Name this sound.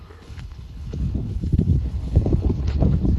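wind noise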